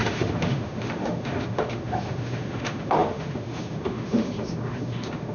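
Small clicks and rustles of people handling papers and laptops, with one sharp knock about three seconds in as something is set down on a wooden podium.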